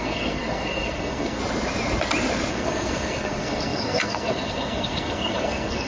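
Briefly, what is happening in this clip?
Steady outdoor background noise by a duck pond, like running water, with scattered high chirps and short trills and a few sharp clicks.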